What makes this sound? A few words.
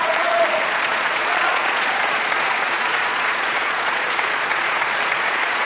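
applause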